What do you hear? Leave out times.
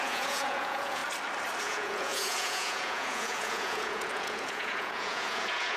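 Indoor ice rink sound of hockey practice: a steady, loud hall noise with skate blades scraping the ice, a few sharp stick-and-puck knocks, and voices.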